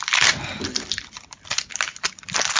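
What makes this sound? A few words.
booster pack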